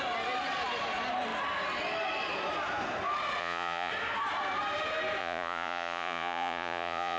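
Spectators' overlapping chatter and calls in a gymnasium: many voices at once, steady throughout, with no single speaker clear.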